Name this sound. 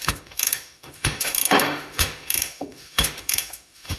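ratchet wrench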